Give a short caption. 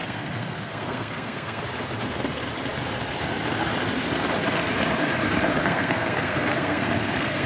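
OO-gauge model trains running on the layout: a steady rumble of small locomotive motors and wagon wheels on the rails, swelling and easing a little as the trains pass, with a thin steady high whine.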